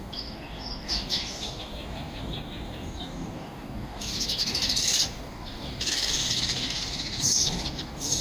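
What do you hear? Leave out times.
Small songbirds calling in short bursts.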